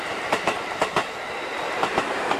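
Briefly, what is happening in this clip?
JR Central 373 series electric limited express train passing close by. The run builds to its loudest as it goes past, with pairs of wheel clicks over the rail joints.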